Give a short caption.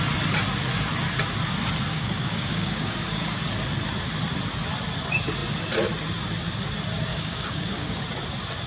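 Steady outdoor background: a low, even rumble under a constant high insect drone.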